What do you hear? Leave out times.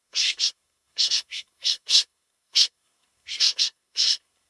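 Common snipe calling.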